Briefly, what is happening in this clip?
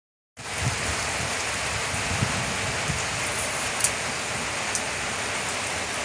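Steady hiss of rain falling over flooded fields, with gusts of wind rumbling on the microphone.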